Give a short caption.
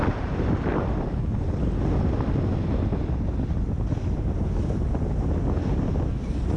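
Wind buffeting the microphone of a camera carried down a ski slope at speed.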